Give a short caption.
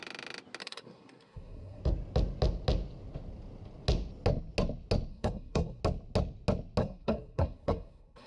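A hammer driving nails in the roof deck.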